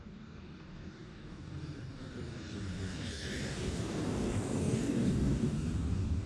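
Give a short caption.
Airplane flying past.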